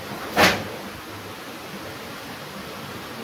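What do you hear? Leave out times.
Masking tape being peeled off a painted wall, strip after strip.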